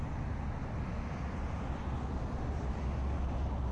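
Steady low rumble with a faint hiss of outdoor background noise, no distinct events.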